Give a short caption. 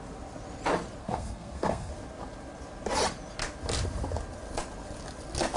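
Cardboard trading-card boxes being handled and unwrapped: an irregular string of short scrapes, rustles and taps, about a dozen.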